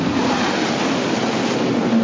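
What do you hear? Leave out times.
Superconducting maglev test train passing at high speed.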